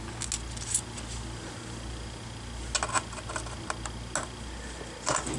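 Precision screwdriver with a 1.2 mm pentalobe bit turning screws out of a MacBook Pro's aluminium bottom case: scattered small, sharp clicks of the bit and screw, with several close together about five seconds in.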